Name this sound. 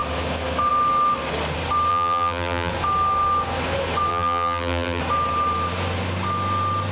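backup alarm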